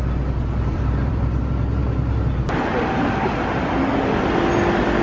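Street traffic: a steady low engine drone that cuts off abruptly about two and a half seconds in, followed by lighter street noise with a few faint tones.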